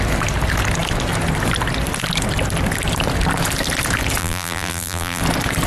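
Ducks dabbling their bills through slushy ice water: a steady run of irregular wet clicks, crackles and small splashes as the slush and ice chunks are stirred.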